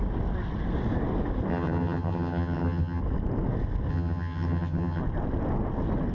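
Steady, loud wind rumble buffeting the microphone on a boat at sea, with two sharp clicks near the end.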